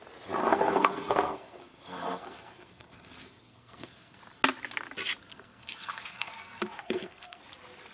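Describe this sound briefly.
Cut arum stalks being handled and tipped from a plastic basket into a plastic bowl.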